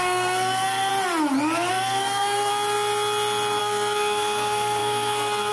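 Handheld rotary tool spinning a small washing machine pump that is being used as a generator: a steady motor whine that dips in pitch and climbs back about one and a half seconds in as the speed is varied.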